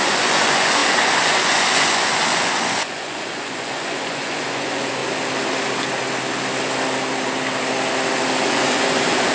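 Steady rush of ocean surf breaking and washing onto the beach. About two and a half seconds in it abruptly drops quieter, and a faint steady hum sits under it through the rest.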